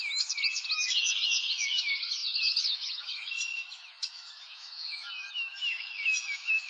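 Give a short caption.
Many small birds chirping and trilling over one another, a dense chorus of short high calls that never stops, over a faint soft background hiss.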